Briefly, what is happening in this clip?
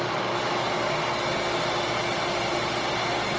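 Small electric bench disc sander running steadily, a constant motor hum under the rush of the spinning disc, as small plastic slider pieces are held against the sandpaper to shape them.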